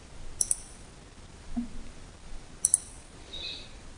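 Two faint computer mouse clicks about two seconds apart, over near-silent room tone.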